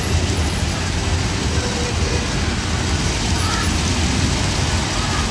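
Outdoor street ambience: a steady low rumble of road traffic with an even background hiss, and no distinct events.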